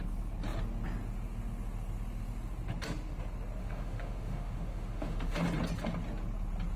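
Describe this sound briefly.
JCB 3DX backhoe loader's diesel engine running steadily while the backhoe digs, with a few short clanks and scrapes of the bucket in stony soil.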